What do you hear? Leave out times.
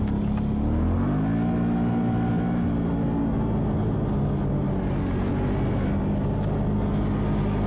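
ATV engine revving up as the quad accelerates.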